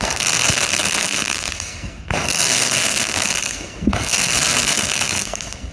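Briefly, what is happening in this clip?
Fireworks going off.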